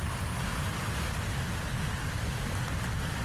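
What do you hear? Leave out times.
Fast, turbulent floodwater rushing and churning white, a loud steady rush of water.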